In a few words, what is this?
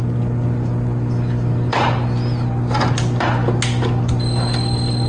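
TV cover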